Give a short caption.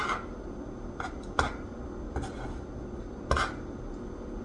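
A handful of light clicks and taps, about six.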